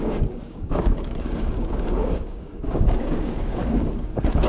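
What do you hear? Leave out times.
Hardtail mountain bike ridden over dirt jumps and grass trail: tyres rumbling on the ground, with the bike rattling and knocking over bumps and landings, and heavy wind rumble on the microphone.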